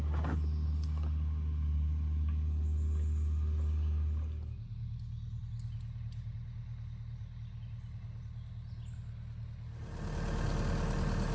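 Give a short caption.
An engine idling steadily.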